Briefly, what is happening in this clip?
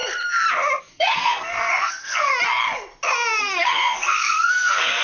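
A baby laughing and squealing in short high-pitched bursts, one after another, the pitch sliding up and down.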